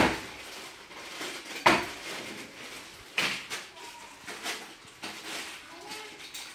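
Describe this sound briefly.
Metal fittings and tools clinking and knocking against the laminated board of a flat-pack bed frame as they are handled during assembly. The knocks are irregular, and three sharper ones stand out.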